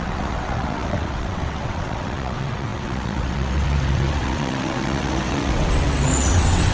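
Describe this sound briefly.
Street traffic passing close by.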